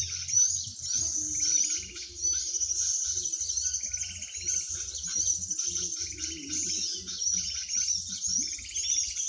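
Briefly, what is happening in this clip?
Small birds chirping in a dense, continuous high-pitched chatter, with a repeated lower call note running underneath.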